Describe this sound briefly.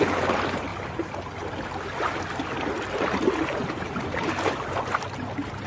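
Ocean surf.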